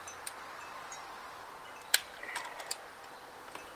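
A few light metallic clicks and taps from hands handling the folding-frame hinge of a Lectric XP e-bike. The sharpest click comes about two seconds in, followed by a quick cluster of smaller ones, over a steady low hiss.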